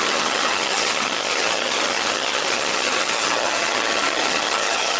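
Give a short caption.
Handheld hair dryer running steadily, blowing hair dry over a round brush during a blow-out.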